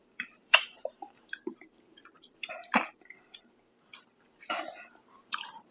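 Chewing a mouthful of chitlins (pork intestines): irregular wet smacking and clicking mouth sounds, the sharpest click a little under half a second in.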